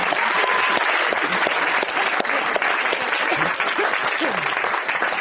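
Audience applauding, a dense steady clapping that begins to thin near the end.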